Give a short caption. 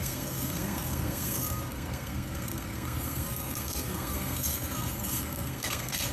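Wagyu beef sizzling on a steel teppanyaki griddle over a steady low hum. A knife and spatula tap and scrape against the steel plate as the meat is cut, with a few sharp metal clicks.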